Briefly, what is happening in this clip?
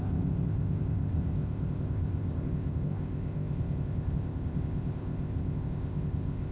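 Cabin noise of a Boeing 777-300ER landing: a steady low rumble of its GE90 engines and the airflow.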